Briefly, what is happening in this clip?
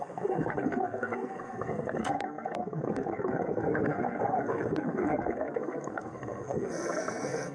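Scuba diver's breathing heard underwater: a continuous rough bubbling and gurgling of exhaled air.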